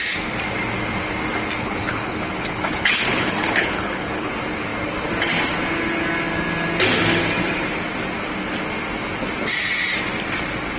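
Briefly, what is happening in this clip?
Automatic metal cutting and chamfering machine running with a steady hum, with scattered metallic clinks as the bar is fed.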